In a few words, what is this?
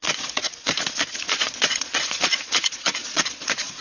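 digging tool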